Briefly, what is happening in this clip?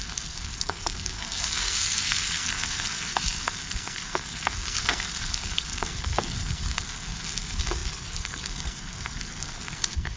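An egg frying in a nonstick pan over a Trangia alcohol burner.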